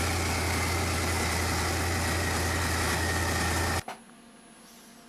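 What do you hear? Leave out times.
454 cubic inch twin-turbo Ford Windsor V8 running hard through a dyno pull at about 24 pounds of boost.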